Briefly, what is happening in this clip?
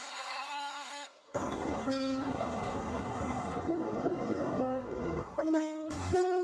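A run of short clips of British main-line train two-tone horns, mostly HST power cars, each horn sounding high and low notes in turn. The clips are cut abruptly one into the next, and in places the noise of a train running by lies under the horns.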